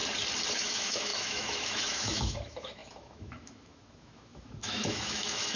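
Bathroom sink tap running as lather is rinsed off a Karve aluminium safety razor. The water shuts off about two and a half seconds in and comes back on about four and a half seconds in.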